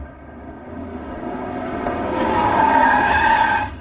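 A vehicle with a tyre squeal that grows steadily louder over the second half and cuts off sharply at the end.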